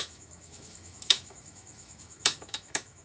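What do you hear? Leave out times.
Wall-mounted rocker light switches being flipped by hand: about sixteen sharp clicks at irregular intervals, with a bank of three-way and four-way switches turning the bulbs on and off.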